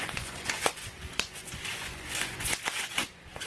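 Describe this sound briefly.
Plastic packaging, bubble wrap and clear plastic film, crinkling and crackling as it is pulled off a small cardboard box by hand.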